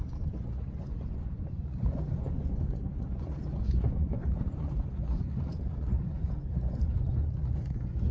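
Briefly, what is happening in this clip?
Off-road Jeep engines working at crawling speed: a rough, uneven low rumble with scattered clicks.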